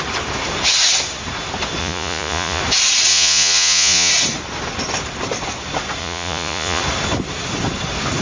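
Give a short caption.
Steam locomotive running at speed, heard close to its cylinders.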